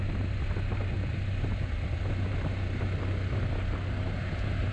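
Honda NC750X parallel-twin motorcycle engine running at a steady cruise, its low hum mixed with heavy wind and road noise on the camera while riding.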